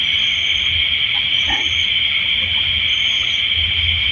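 Steady chorus of night insects such as crickets: a continuous high, even buzz, with short, fainter, higher chirps now and then.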